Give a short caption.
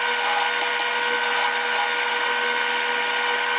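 Wood lathe running with a steady whine while a hand-held gouge cuts the face of a spinning heart-shaped cherry blank, a rough, ragged cutting noise over the motor.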